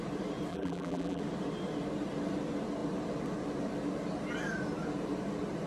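Mini portable turbo washing machine running submerged in a plastic tub of water, giving a steady motor hum. About four and a half seconds in, a cat meows once, briefly.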